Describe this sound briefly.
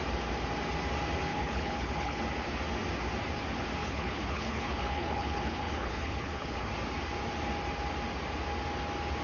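Steady cabin noise inside a Boeing 787-9 airliner: a constant low rumble and airy rush with a steady whine.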